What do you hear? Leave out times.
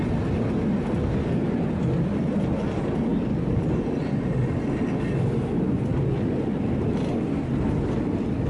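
Water-balanced cliff railway car running down its track: a steady rumble of the wheels on the rails.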